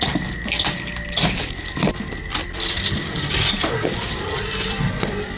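Rice mixed with vegetables being stirred by hand in a stainless steel bowl and then tipped into a cloth-lined steamer: grains rustling and scraping against the metal, with a handful of sharp clicks and knocks.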